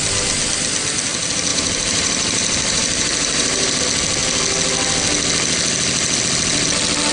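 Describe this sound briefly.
Hand-built miniature V12 engine of 12 cc running on compressed air: a fast, even chatter of air exhausting from the cylinders over the clicking of its tiny valvetrain.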